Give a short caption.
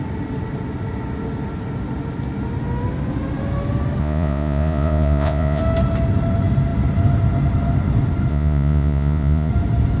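Airliner engines heard from inside the cabin.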